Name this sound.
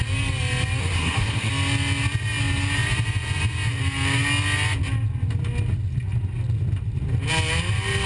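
car engine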